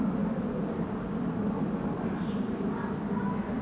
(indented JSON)
{
  "title": "Schwartzkopffstraße, Berlin, Germany - Kirschbaum mit Bienen und anderen Insekten",
  "date": "2020-04-12 13:00:00",
  "description": "Ein Sonntagmittag während des Corona-Lockdowns, ein Kirschbaum in voller Blüte mit, offenbar, Tausenden Insekten, vor allem Honigbienen.\nA Sunday noon during the Corona-lockdown, thousands of all kinds of bees in a fully flowering cherry-tree.\nUna domenica al mezzogiorno durante il cosi detto lockdown, migliaia di una grossa varieta di api in un albero di ciliege.",
  "latitude": "52.53",
  "longitude": "13.38",
  "altitude": "38",
  "timezone": "Europe/Berlin"
}